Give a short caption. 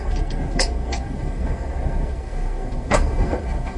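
Passenger train running, heard from inside.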